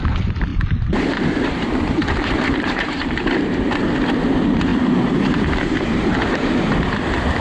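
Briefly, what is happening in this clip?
Mountain bike descending a wet, rocky trail and stony track: tyres running over loose stone, with a continual clatter of knocks and rattles from the bike. Wind buffets the microphone throughout.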